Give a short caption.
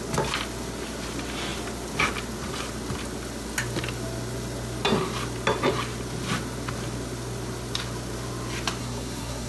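A spatula stirring Cheerios in a non-stick frying pan.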